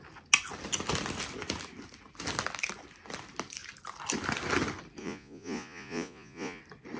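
Doritos tortilla chips being bitten and crunched close to the microphone: a sharp bite about half a second in, then bursts of crunching that thin out to quieter chewing in the second half.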